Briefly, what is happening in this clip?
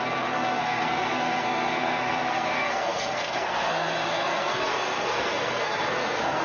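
Heavy truck's engine droning steadily with road noise, heard from inside the cab while overtaking a fuel tanker truck.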